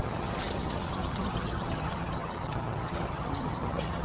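Insects chirping in short high-pitched bouts over a faint steady low hum.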